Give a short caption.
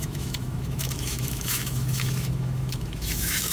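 Close-up chewing of a crispy fried chicken biscuit: soft crunches and wet mouth smacks, over a steady low hum inside a parked car.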